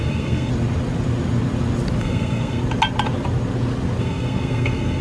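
Propane burner running steadily under a steel cooking disc, a low even rumble. A little past halfway there is a single sharp metallic clink.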